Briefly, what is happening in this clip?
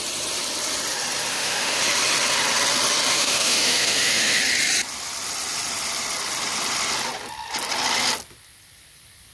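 Radio-controlled model snowcat running over snow.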